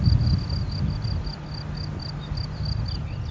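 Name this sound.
cricket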